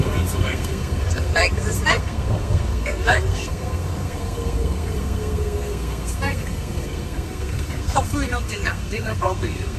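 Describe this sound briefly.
Steady low engine and road drone inside the cab of a 15-foot Ford box truck driving at highway speed.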